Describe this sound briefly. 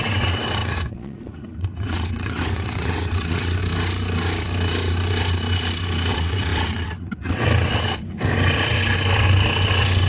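A gouge cutting into a large spinning apple wood blank on a Rikon wood lathe: a continuous rough scraping, shearing noise over a steady low hum. It breaks off briefly several times.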